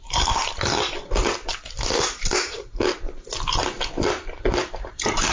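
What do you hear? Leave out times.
Close-miked chewing and biting of soy-sauce-marinated raw crab, with wet crunching and cracking as the shell is chewed, irregular and continuous.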